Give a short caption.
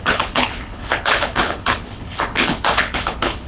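Tarot cards being shuffled and handled.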